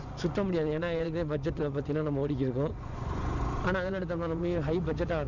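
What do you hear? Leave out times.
Sport motorcycle cruising at a steady moderate speed, a continuous engine rumble mixed with wind and road noise.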